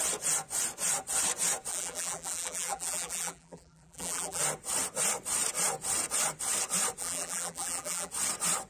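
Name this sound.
hand saw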